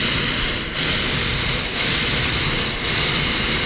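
Hot air balloon's propane burner firing in one long blast, a loud steady rush that cuts off suddenly at the very end.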